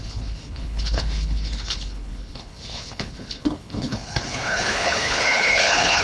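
Handheld hairdryer switched on briefly: its fan motor whines up in pitch with a rush of air, then is switched off and winds down with a falling whine. A few clicks and knocks come before it.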